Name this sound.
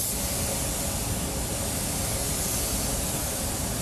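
paint spray gun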